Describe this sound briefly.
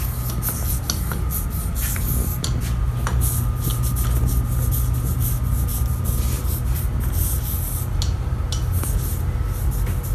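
Rubber hand brayers rolling split-fountain bands of tacky ink across wood type and an ink slab: scratchy rubbing with many light ticks, over a steady low hum.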